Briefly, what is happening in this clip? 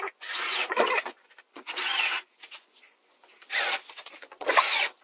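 Cordless 18 V drill-driver driving wood screws through a plywood floor panel, in about five short runs with pauses between, its whine rising and falling as each screw goes in.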